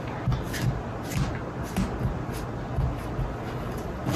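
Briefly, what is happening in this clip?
A single deck of playing cards being shuffled by hand: scattered light clicks and taps of the cards.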